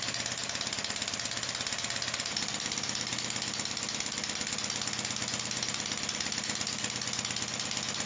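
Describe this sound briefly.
Small Lego Technic pneumatic flat-twin (boxer) engine running fast: a rapid, steady clatter of its plastic pistons, valve and crankshaft with an even hiss of air.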